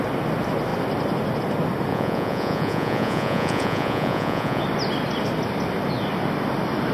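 A steady, even rushing noise outdoors, with a few faint high bird chirps about four and a half seconds in.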